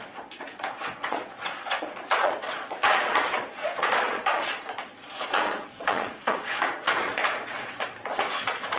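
Stiff clear plastic clamshell packaging crackling and rustling irregularly as it is pried open and handled, with a few sharper knocks.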